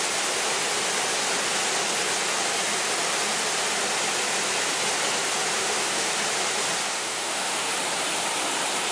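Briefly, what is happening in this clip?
Waterfall: water plunging over a rock ledge into a pool, making a loud, steady rushing hiss.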